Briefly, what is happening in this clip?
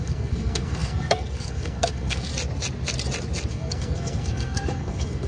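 Scattered sharp clicks and scrapes of a rohu fish being scaled and cut against an upright bonti blade, over a steady low background rumble.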